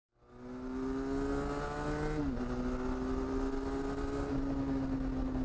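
Parallel-twin motorcycle engine running steadily on the road. It fades in after about a second of silence and holds a steady note, with a slight dip in pitch about two and a half seconds in.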